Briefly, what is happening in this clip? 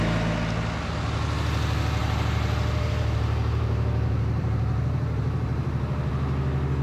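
A tractor engine running steadily as it drives a water pump.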